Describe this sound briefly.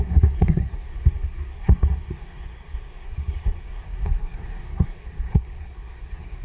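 Whitewater rapids rushing in a steady noise.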